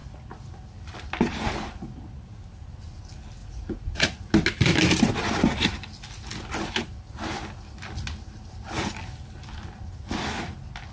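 A gloved hand digging and raking through loose flake soil and rotten wood in a plastic rearing box: irregular rustling and scraping, loudest around four and a half to five and a half seconds in.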